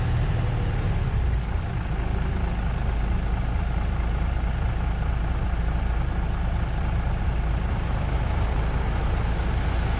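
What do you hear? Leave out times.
Diesel engine of a MAN Lion's City GL articulated bus running steadily with a deep, even rumble.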